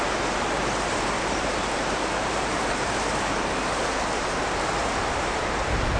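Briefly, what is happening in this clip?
Steady rushing outdoor noise.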